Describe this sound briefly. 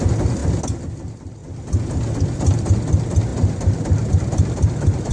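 Long-tail boat's engine running steadily with a rapid, even pulse.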